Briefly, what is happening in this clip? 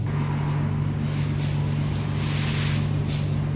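Steady low electrical hum of laundrette machines running.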